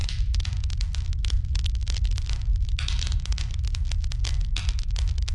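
Small wood fire burning in a clay shichirin brazier, crackling with many sharp pops and short bursts of hiss, over a steady low rumble.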